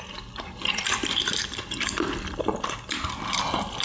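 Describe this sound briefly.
Several people eating at a table: chewing and slurping soup, with many small clicks of chopsticks and spoons against dishes and bowls.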